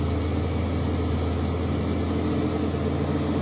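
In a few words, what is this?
truck engine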